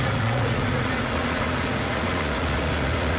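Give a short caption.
Large-scale (1:29) garden-railway freight train running on its track, its metal wheels making a steady rolling noise.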